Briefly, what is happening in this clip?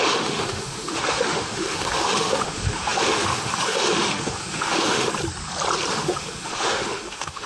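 A person wading through a shallow creek.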